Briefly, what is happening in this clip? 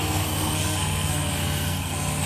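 Light propeller aircraft's piston engine droning steadily as heard inside the cockpit, its low tone shifting abruptly to a new pitch a few times.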